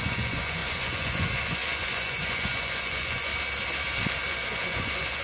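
Steam locomotive standing with steam venting, giving a steady hiss over a low uneven rumble.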